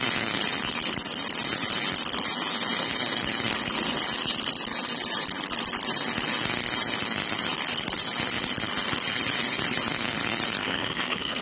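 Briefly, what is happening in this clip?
MIG welding arc crackling and hissing steadily as a robot-held torch lays a continuous seam on steel, with sparks of spatter.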